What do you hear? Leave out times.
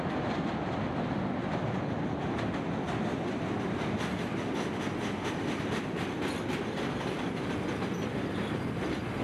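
A Chicago 'L' rapid-transit train of Morrison-Knudsen 3200-series and Budd 2600-series cars rolls into an elevated station, its wheels rumbling steadily on the track.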